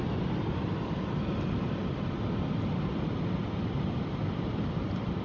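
Wesumat rollover car wash's contouring blower dryer blowing air over the car, heard from inside the cabin as a loud, steady rush of air.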